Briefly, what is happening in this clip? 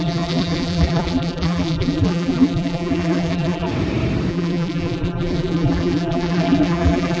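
Japan Airlines Boeing 787's GEnx turbofan engines running at taxi power as the airliner turns close by: a steady jet whine and rumble with a faint high tone, growing slowly louder.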